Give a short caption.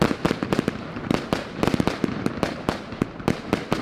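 Consumer fireworks going off in quick succession: a dense run of launch thumps, bursts and crackle.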